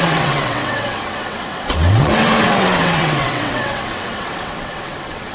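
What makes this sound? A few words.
car engine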